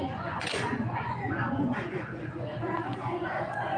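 A single sharp click about two-thirds of a second in, over faint background voices.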